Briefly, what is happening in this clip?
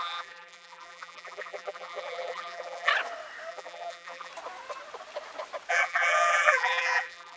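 Ayam Ketawa (laughing chicken) roosters crowing.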